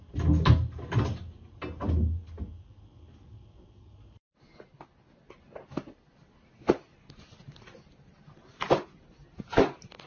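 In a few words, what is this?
knocks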